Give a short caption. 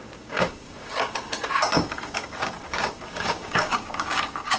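Irregular clicks, taps and knocks of parts and cable connectors being handled and worked loose inside an opened iMac's aluminium housing.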